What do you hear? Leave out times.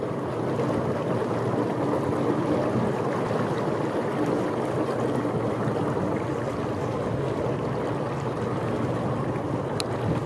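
Wind and choppy sea water on open water.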